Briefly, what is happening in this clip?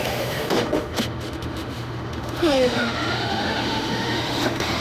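Razor Crazy Cart electric drift kart driving on concrete: its motor whines up and down in pitch as it speeds up and turns, over the rolling noise of its small wheels.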